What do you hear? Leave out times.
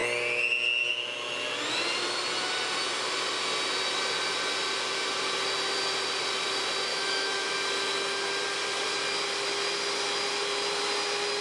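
Oster electric hand mixer running with its beaters in a cup, whipping instant coffee, sugar and hot water into foam.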